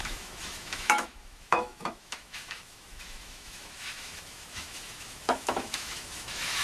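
Stainless steel camp cups and a metal mess tin being set down on a counter: a few sharp metal clinks and knocks in the first two and a half seconds, and a second cluster about five and a half seconds in.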